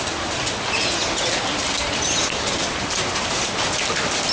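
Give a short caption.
A horse trotting on sand arena footing: a steady rhythm of soft hoofbeats, with a few short high bird chirps.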